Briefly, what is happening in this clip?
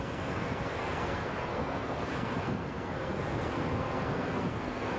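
Wind buffeting the microphone over a steady low vehicle drone.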